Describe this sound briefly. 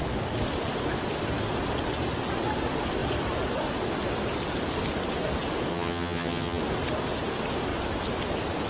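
Heavy tropical rain pouring down in a steady, dense hiss.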